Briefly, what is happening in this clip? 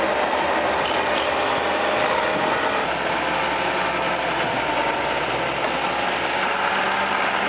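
Heavy truck's diesel engine running steadily, its pitch drifting slowly up and down, while the truck is towed out of deep snow.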